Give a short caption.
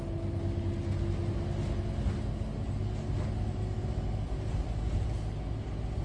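Scania K310UA articulated bus heard from inside the cabin while under way: a steady low diesel drone with a faint whine over it, and a few short body rattles.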